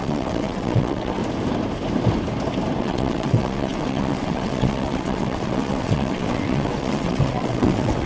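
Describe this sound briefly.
Steady low rumble and hiss inside the cabin of a car sitting at idle.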